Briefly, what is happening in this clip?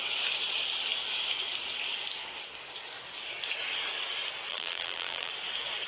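Heavy rain falling on a swimming pool and lawn: a steady hiss of many drops.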